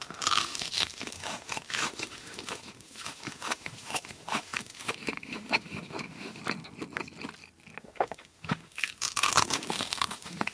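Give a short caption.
Close-miked crunching and chewing of crispy fried chicken coated in spicy cheese seasoning powder.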